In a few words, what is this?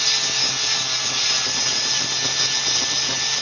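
angle grinder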